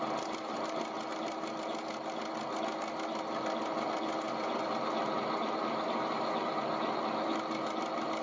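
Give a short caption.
Home-built milling machine running steadily, its washing-machine motor turning an end mill that cuts around the thin tin wall of a fish can, making a continuous grinding whir.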